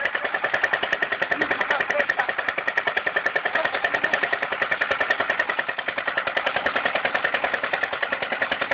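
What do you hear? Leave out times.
A small engine running steadily with a rapid, even beat that does not change.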